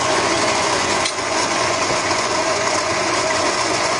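Baratza Vario flat ceramic burr coffee grinder running steadily, grinding coffee beans on a timed grind for a double shot, with a constant motor tone.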